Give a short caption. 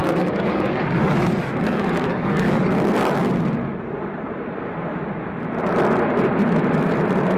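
F-22 Raptor fighter jet's engines heard from the ground as it flies overhead: a steady, loud jet rush that swells and fades.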